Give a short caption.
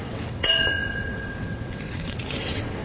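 Small curved turning knife shaving thin strips from a raw carrot.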